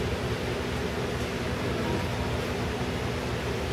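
Steady background hiss with a faint low hum and no distinct events: the room noise of the training hall.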